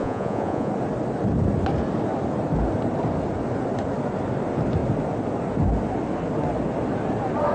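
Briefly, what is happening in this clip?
Badminton rally in an indoor arena.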